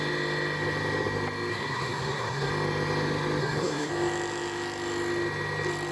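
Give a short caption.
Bench grinder fitted with an abrasive wheel running steadily while thin MDF cut-outs are pressed against it to grind and round their edges. A steady motor hum and high whine.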